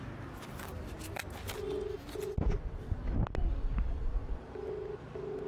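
A bird cooing twice, each time a pair of short, low coos about three seconds apart, with two sharp knocks in between over a steady street background.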